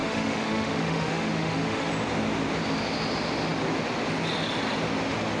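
Steady mechanical drone: a rushing hiss over a low, even hum, unchanging.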